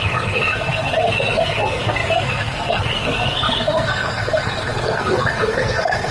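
Small stream splashing and gurgling where a low cascade pours into a muddy pool, with an irregular bubbling patter.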